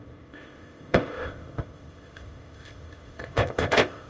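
Metal industrial display hardware being handled on a tabletop: one sharp knock about a second in, a lighter tap after it, then a quick cluster of clicks and knocks near the end as the computer module is pushed onto the new screen.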